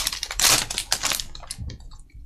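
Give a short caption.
Foil wrapper of a Panini Contenders football card pack crinkling and tearing as it is opened and the cards pulled out.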